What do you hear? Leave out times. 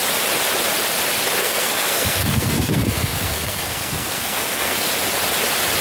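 Artificial stepped waterfall fountain: water cascading down tiered stone steps into a pool, a steady, even rush.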